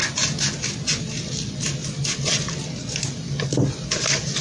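A cardboard shipping box being opened by hand: scratching and rustling of cardboard and tape with scattered small clicks, and a louder knock a little before the end.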